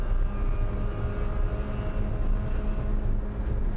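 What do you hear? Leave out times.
1999 NB Mazda Miata Spec Miata race car's 1.8-litre four-cylinder engine under racing load, heard inside the cabin with road and wind noise. It holds a steady high note on the straight.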